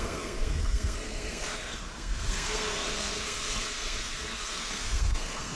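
Small quadcopter drone buzzing steadily overhead, its propellers making a high insect-like hum. Low rumbles on the microphone come about a second in and again near the end.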